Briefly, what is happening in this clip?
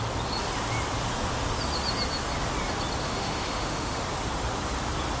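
Outdoor ambience.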